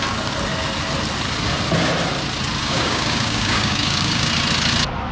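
Rainy city street ambience: a steady hiss of rain mixed with the low rumble of passing and idling traffic engines.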